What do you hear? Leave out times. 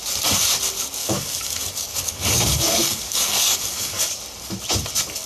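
Plywood deck panels being shifted and dry-fitted on a boat's wooden frame.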